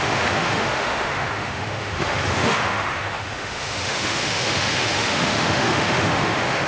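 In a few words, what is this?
ocean waves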